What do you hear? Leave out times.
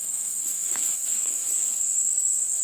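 Late-summer insect chorus of crickets or katydids.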